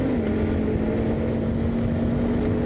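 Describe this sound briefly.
Turbocharged LSX V8 engines of big-body Chevy drag cars accelerating.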